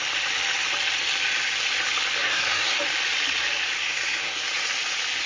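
Skin-on chicken thighs frying in hot oil in a large pot, a steady sizzle. About halfway through, the metal tongs turning the pieces give one sharp click.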